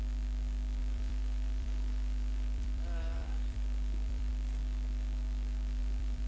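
Loud, steady electrical mains hum with its overtones, constant throughout. A brief murmur of voice comes about three seconds in.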